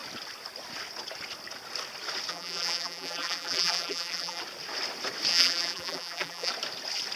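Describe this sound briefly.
Water splashing and slapping against a small boat's hull as it moves across choppy sea, with wind buffeting the microphone. Now and then a louder splash stands out.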